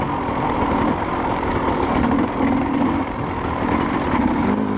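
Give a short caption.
Off-road dirt bike engine running hard through a race, its pitch rising and falling constantly with the throttle.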